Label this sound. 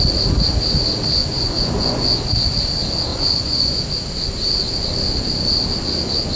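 helicopter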